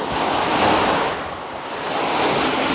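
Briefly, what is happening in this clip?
Philips PowerPro Ultimate bagless cylinder vacuum cleaner sucking up sand.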